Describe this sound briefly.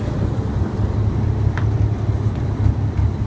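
A lobster boat's engine running steadily underway, a constant low drone, with a few faint ticks on deck.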